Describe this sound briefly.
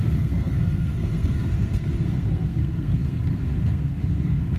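Boeing 777-300ER's GE90 jet engines heard inside the cabin: a steady low rumble.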